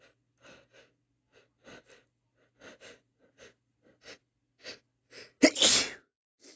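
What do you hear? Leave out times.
A person's sneeze build-up: a run of short, sharp breaths, uneven in timing and slowly growing louder.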